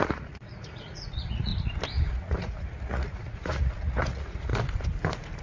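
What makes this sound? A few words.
footsteps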